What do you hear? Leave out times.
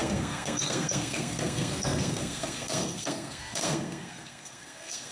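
A gate being opened by hand: rustling and handling noise.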